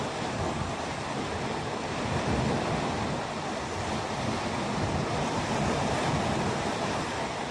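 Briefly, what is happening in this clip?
Surf from a calm sea.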